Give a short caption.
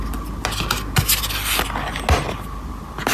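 Hands handling small toy pieces and their packaging: scattered scratchy scrapes and rustles with occasional sharp clicks, broken by short pauses.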